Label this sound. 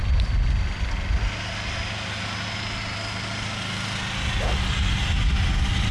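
golf driver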